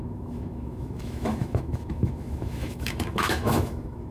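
Scattered knocks, clicks and light clatter of things being handled and moved about while someone searches for a misplaced tool, with a denser burst of clatter about three seconds in.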